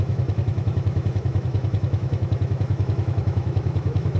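Small Honda motorcycle engine idling with a steady, even putter.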